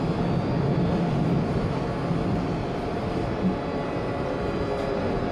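A 1983 Budd Universal Transit Vehicle subway car running at speed, heard from inside the car: a steady rumble of wheels on rail with steady whining tones over it.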